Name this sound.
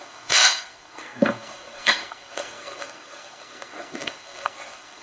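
wooden panels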